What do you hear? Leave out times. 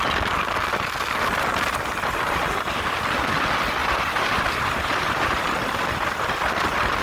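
Steady rush of wind on the microphone mixed with road and vehicle noise while travelling along a road at speed, with a few brief knocks from bumps.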